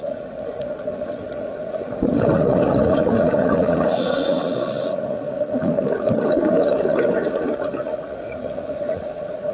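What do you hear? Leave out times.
Scuba diver breathing through a regulator underwater.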